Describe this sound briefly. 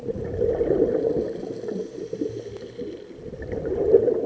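Scuba diver breathing through a regulator underwater, two breaths.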